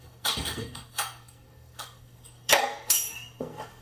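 Metal shower curtain rod and its metal end brackets being handled, knocking and clinking: a few sharp metallic clanks, the loudest about two and a half seconds in, followed by a brief ring. A steady low hum runs underneath.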